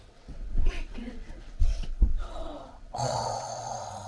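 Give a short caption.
A few dull thumps of someone moving about barefoot on a carpeted floor.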